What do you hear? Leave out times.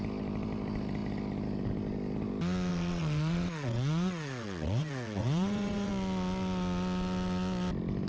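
Stihl top-handle two-stroke chainsaw cutting through a eucalyptus stem.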